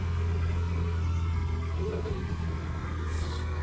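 Diesel engine of a heavy truck running steadily, a constant low hum heard from inside the cab.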